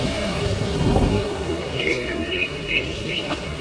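Outdoor street ambience: a steady hum of engine-like traffic noise, a brief louder rush of noise about a second in, and a bird chirping four or five short notes in the second half.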